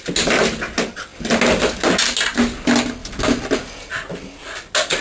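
Excited dog giving a run of short yips and whines, with knocks and clattering from its claws and the shower fittings as it scrambles toward the shower.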